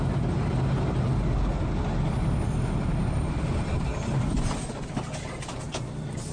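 Heavy truck's engine running steadily while it is pulled up a gravel grade on a tow strap, heard from inside the cab. About two-thirds of the way in there is a clunk, the engine sound drops a little, and a few clicks follow.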